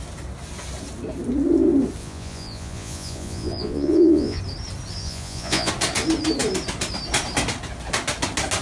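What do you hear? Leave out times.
Domestic pigeons cooing.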